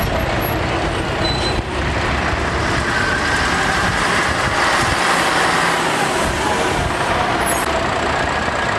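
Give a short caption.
Busy city street traffic: buses and cars driving past with a continuous engine and tyre rumble.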